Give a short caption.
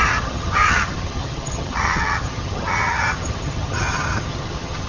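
A crow cawing: six harsh caws in two sets of three, the later three a little longer and more spaced.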